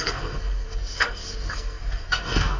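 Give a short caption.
A fishing boat's deck: a steady low engine drone with scattered rattles and knocks from the seine rope running out through a stern block.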